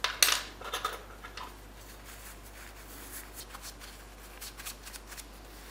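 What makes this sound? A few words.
handling clicks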